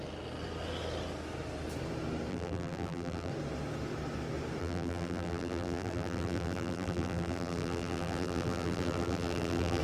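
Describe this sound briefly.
Fendt 926 Vario tractor's engine running steadily while pulling a dumper trailer.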